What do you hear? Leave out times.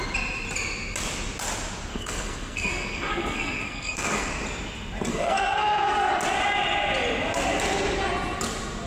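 Badminton rackets striking a shuttlecock in a rally, sharp hits at irregular intervals.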